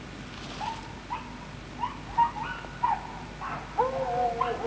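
Dogs barking: short yapping barks begin about half a second in and come more often. About halfway through there are longer, drawn-out calls.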